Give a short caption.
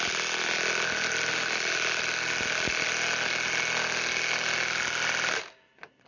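Milwaukee M18 Fuel 2967-20 high-torque 1/2-inch cordless impact wrench hammering a 6-inch lag screw into wood through a 15/16 socket.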